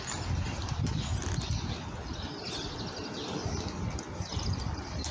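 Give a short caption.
Outdoor ambience: small birds chirping on and off.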